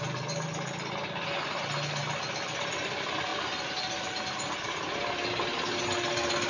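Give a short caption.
Piston air compressor running steadily, a continuous rattling mechanical noise.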